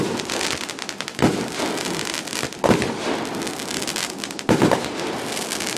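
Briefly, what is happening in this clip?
Consumer aerial fireworks going off one after another: many sharp bangs of bursting shells spread through the whole stretch, with a hissing, crackling rush between them as the rising trails and sparks burn.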